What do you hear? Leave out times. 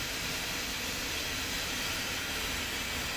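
Roller-die wire drawing machine running steadily, its capstan drums turning and the wire feeding through the rolling cassette dies under a spray of drawing lubricant. The noise is loud and even throughout, with no change in speed.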